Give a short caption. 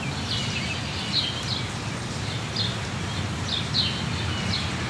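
Steady rain falling.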